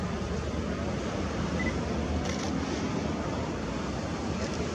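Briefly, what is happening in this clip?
Airbus A321neo's turbofan engines at taxi power: a steady, even rumble with a hiss over it.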